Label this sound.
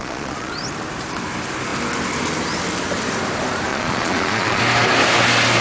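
car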